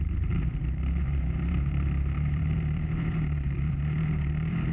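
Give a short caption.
KTM 990 Adventure R's V-twin engine running while the bike is ridden, its pitch rising and falling gently with the throttle.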